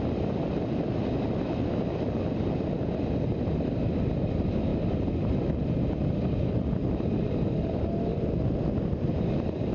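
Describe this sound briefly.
Onboard sound of a Porsche GT3 at track speed.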